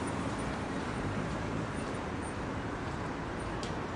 City ambient 02
ambience, Budapest, street